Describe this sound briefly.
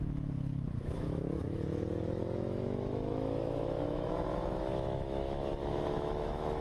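Motorcycle engine heard from the rider's seat while riding.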